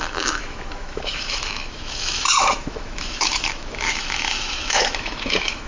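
Close-up mouth sounds of drinking a glass of black vinegar drink: a string of gulps and wet mouth noises, the loudest about two and a half seconds in.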